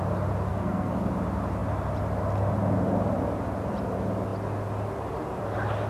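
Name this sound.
propeller aircraft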